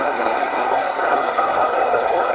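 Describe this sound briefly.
Steady mechanical buzzing with faint crackles, heard through water during underwater wet arc welding on a steel ship's hull.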